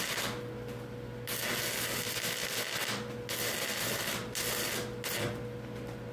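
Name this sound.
arc welder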